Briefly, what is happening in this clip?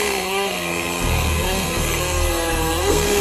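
Two-stroke chainsaw idling.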